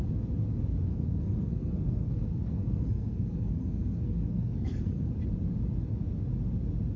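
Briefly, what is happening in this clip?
Steady low rumble of an Airbus A321 airliner, its engines and airflow heard from inside the passenger cabin.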